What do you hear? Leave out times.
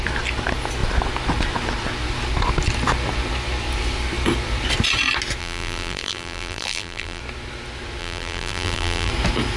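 Metal fork and spoon clinking and scraping against a ceramic plate in scattered, irregular sharp clicks, over a low steady hum.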